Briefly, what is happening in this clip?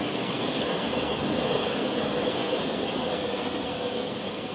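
Freight train cars rolling past at speed: a steady roar of steel wheels on rail, with a faint steady whine running through it.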